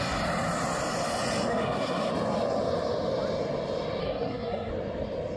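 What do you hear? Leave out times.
KingTech 210 G4+ model jet turbine running at takeoff power as the RC jet races down the runway and lifts off.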